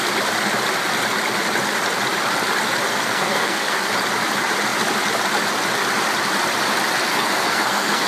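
Shallow stream running over rocks: a steady, even rush of water.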